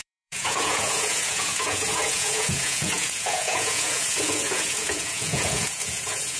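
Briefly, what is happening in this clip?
Sliced onions and chopped garlic sizzling in hot oil in a nonstick frying pan, stirred with a wooden spatula that scrapes over the pan.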